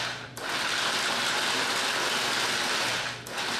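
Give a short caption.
Food processor chopping a load of nuts and dried fruit, run in pulses.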